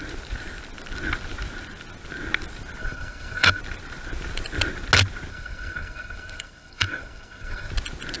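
Mountain bike rattling and clattering down a rough forest trail, with a faint steady buzz. Three sharp knocks come from hard hits on the rough ground, the second the loudest.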